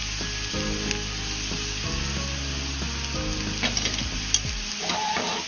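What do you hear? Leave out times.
Sliced onions and dried red chillies frying in hot oil, sizzling steadily, while a silicone spatula stirs them and scrapes or taps the pan a few times; the onions are being fried down to golden-brown crisp onions for a tempering.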